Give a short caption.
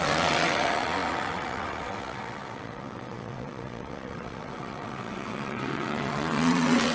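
Car driving in city traffic, heard from inside the cabin: steady road and engine noise.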